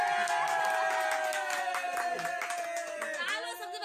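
A group clapping while a voice holds one long drawn-out cheering note that slowly drops in pitch and fades out about three and a half seconds in. Short bursts of voices follow near the end.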